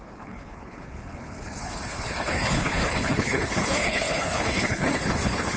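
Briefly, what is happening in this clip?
Sapsan high-speed electric train (Siemens Velaro RUS) passing a platform at speed.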